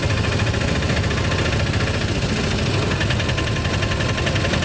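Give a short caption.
Auto-rickshaw engine running steadily as the vehicle drives along, heard from inside the cabin.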